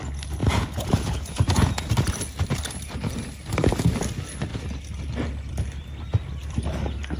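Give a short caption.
Hoofbeats of a sorrel horse loping on a dirt arena: a running series of dull thuds.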